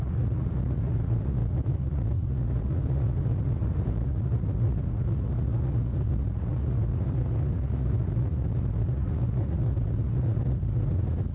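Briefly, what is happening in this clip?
Steady, loud low rumble with a hiss above it, unbroken and without distinct calls or knocks: wind buffeting an outdoor webcam microphone.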